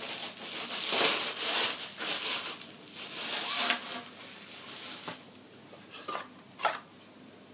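Clear plastic wrapping rustling and crinkling as it is pulled off a shotgun barrel, loudest in the first four seconds, followed by a few light knocks.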